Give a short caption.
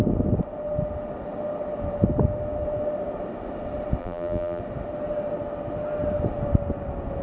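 VR Sr1 electric locomotive hauling an InterCity train approaches slowly, arriving at a station.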